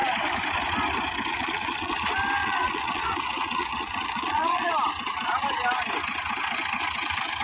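New Holland Ghazi tractor's diesel engine running steadily while stuck in deep mud, with men's voices calling out over it now and then.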